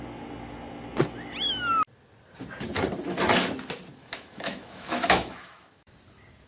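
A kitten gives a single falling meow. Then a cat scuffles and knocks about in a laundry hamper, and the lid comes down with a knock about five seconds in.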